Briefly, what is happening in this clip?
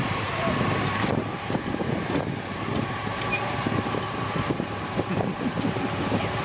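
Farm tractor engine running at a steady speed as the tractor drives along, a constant low hum through the whole stretch.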